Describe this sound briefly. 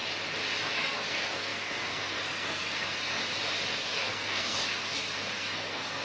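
Heatstore Tornado hand dryer running.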